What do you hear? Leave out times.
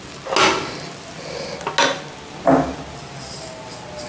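A plastic spoon knocking and clinking against cookware as dosa batter is spooned onto a nonstick pan: about five sharp knocks, irregularly spaced.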